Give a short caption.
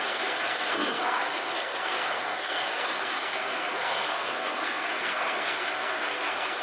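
Colored pencil shading on paper: a faint, steady scratching.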